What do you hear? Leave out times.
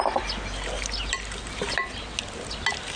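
A metal spoon clinking and scraping against a glass bowl, stirring an oil and spice marinade and mixing it into raw chicken legs, in a long irregular string of sharp clinks.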